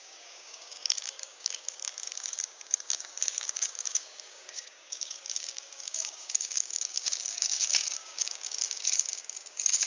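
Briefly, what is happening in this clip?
Clear plastic packaging bag crinkling while the stainless steel chain bracelet inside rattles as they are handled.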